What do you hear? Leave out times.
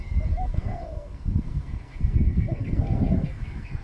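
Spotted doves cooing in a steady run of low notes.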